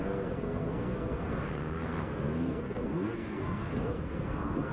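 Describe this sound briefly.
Dirt bike engine ridden hard round an arenacross track, heard close up from the rider's helmet, its pitch rising and falling over and over with throttle and gear changes. Other bikes' engines overlap it.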